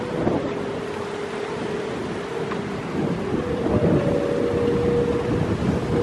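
Strong gusty coastal wind buffeting the microphone in a continuous rumbling rush, rising and falling with the gusts. A thin steady tone sounds underneath.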